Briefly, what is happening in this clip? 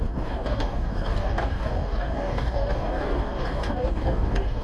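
Mitsubishi Lancer Evolution IX rally car's turbocharged 2.0-litre four-cylinder engine running at speed, heard from inside the cabin, with loose gravel clicking against the underside of the car.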